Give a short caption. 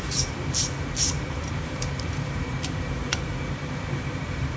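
A steady low rumble with scattered light clicks and taps of hand tools working the bolts on a Kawasaki Mojave 250 engine's cam holders.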